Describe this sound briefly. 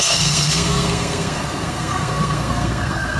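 Car engine started remotely from a key fob.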